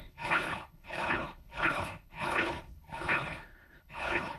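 Ball-bearing blocks of 25 mm Staf linear rails rolling as an aluminium plate is pushed back and forth by hand, a short rolling swish on each stroke, about seven strokes in quick succession.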